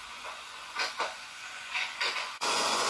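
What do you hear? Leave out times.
VCR tape-loading mechanism clicking and clunking as a VHS cassette is pushed in and drawn into the deck.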